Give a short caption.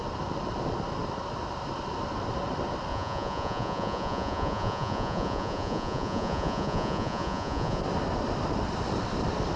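Wind rushing over the microphone and longboard wheels rolling on asphalt at speed downhill, a steady noise.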